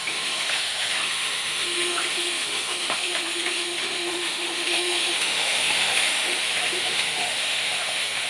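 Two whole salted tilapia (mojarras) frying in hot oil in a frying pan: a steady sizzle as the fish are lowered in one after the other.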